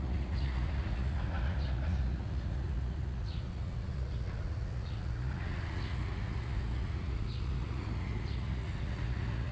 Grenzallee, Neukölln, Berlin - under bridge
under the bridge at Grenzallee, Neukölln. sounds from the nearby scrapyard, a ship is loaded with scrap metal.
(Sony PCM D50, DPA4060)
Deutschland, European Union, 30 May 2013, 15:10